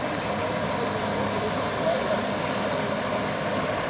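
Outboard motor of an inflatable rescue boat running steadily under way, a constant engine sound mixed with even hiss.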